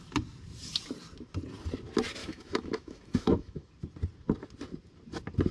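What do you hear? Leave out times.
Irregular light clicks and knocks of hand tools and parts being handled during work in an engine bay.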